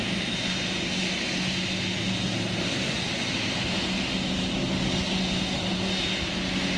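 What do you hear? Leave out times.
Boeing 747-8F's GEnx turbofan engines running.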